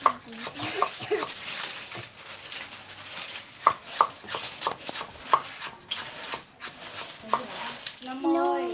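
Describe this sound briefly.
A kitchen knife chopping lemongrass on a round wooden chopping board: irregular sharp knocks.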